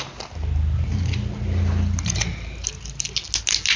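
Handling noise close to the microphone: a low rubbing rumble for about two seconds as the small plastic toy figures are held and moved near the device, then a few light plastic clicks and taps near the end.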